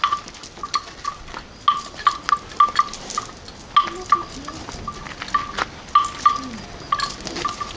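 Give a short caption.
A bell hung on a walking elephant clanking irregularly, each stroke at the same ringing pitch, with scattered sharp clicks alongside.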